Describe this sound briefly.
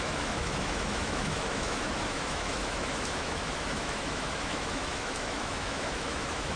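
Steady heavy rain falling.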